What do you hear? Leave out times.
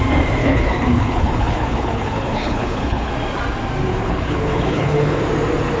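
Inside an MTR M-Train carriage under way.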